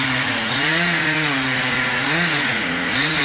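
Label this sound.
chainsaw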